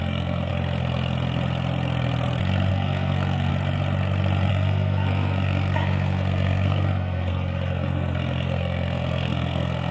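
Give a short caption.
Tractor engine idling with a steady low drone.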